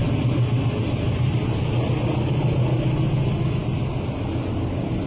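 Crane engine running steadily, a low, even drone with a wash of noise above it.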